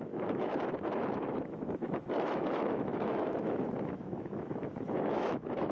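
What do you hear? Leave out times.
Wind buffeting the microphone, a loud rough rushing that comes in gusts and drops away again and again.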